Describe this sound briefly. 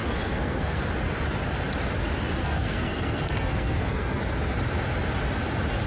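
Steady low outdoor rumble with a few faint clicks.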